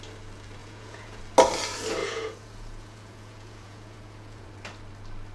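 Metal spoon scraping and smoothing soft apple puree in a metal baking tin, with faint light taps. About one and a half seconds in, the spoon strikes the tin with one sharp clink that rings briefly.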